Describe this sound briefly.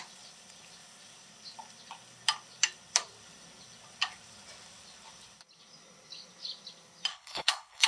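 Metal spoon clinking and scraping against a glass bowl while stirring a thick paste.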